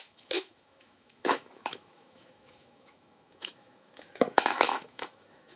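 Sellotape being pulled off the roll and torn, a series of short scratchy bursts with the loudest, busiest stretch about four to five seconds in.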